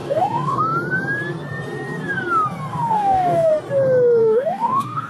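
Police car siren wailing. The pitch climbs for about a second, holds high, falls slowly over about two seconds, then climbs again near the end, over a steady road rumble.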